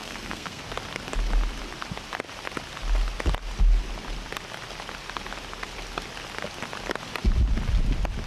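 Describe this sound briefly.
Steady rain falling: a dense, even patter of drops.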